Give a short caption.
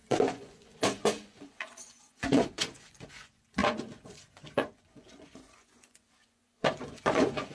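Split firewood logs tossed onto a woodpile, giving sharp wooden knocks at irregular intervals.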